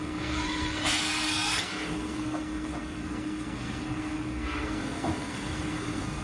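Yang YVM-1000H CNC vertical machining center running with a steady hum while its spindle head traverses across the work area. A loud hiss builds about half a second in, peaks briefly and cuts off sharply just over one and a half seconds in.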